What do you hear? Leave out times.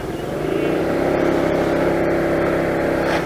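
Motor scooter's engine pulling away under throttle.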